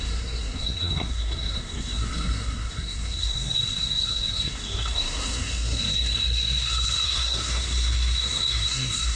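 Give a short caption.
Eachine E129 RC helicopter flying: a high-pitched motor and rotor whine that rises and dips in pitch as the throttle changes.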